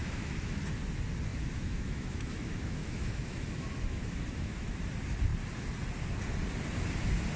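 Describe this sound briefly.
Ocean surf breaking and washing up on a sandy beach, a steady rushing noise, with wind buffeting the microphone.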